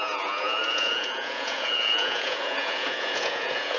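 Electric hand mixer running steadily as its beaters work butter, sugar, flour and ground almonds into a crumbly cookie dough. The motor whine wavers slightly in pitch as the load on the beaters changes.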